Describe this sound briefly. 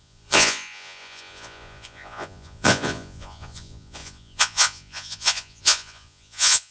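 A single AR-15 rifle shot fired to confirm the zero, with a brief ringing tail.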